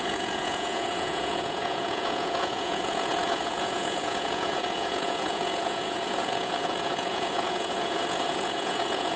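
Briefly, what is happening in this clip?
CNC milling machine with an end mill cutting wood: the spindle running and the cutter chewing through the timber over a steady hiss from the stepper motors.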